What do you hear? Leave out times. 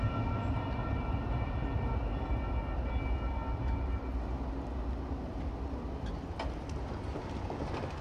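A light rail train passing a level crossing.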